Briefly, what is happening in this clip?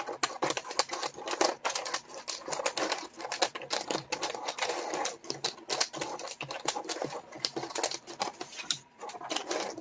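Small wooden jigsaw pieces clicking and clattering against one another and the table as hands sort and spread them, in a dense, rapid run of clicks.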